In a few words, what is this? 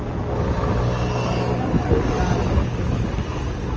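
engine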